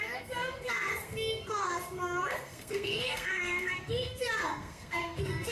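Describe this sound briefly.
A young girl speaking into a microphone in a high voice; only her speech stands out.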